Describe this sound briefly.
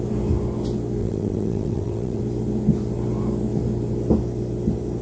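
A steady low electrical hum, with a few soft thumps and bumps from two cats wrestling on a tile floor.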